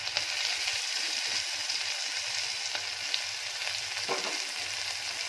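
Whole spices (bay leaf, cardamom, cloves, cinnamon) frying in hot ghee in a kadai: a steady sizzle with scattered small pops and crackles.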